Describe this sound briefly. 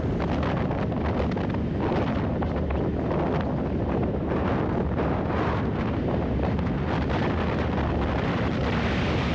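Steady wind noise buffeting the microphone of a camera mounted on the outside of a moving car, mixed with road noise.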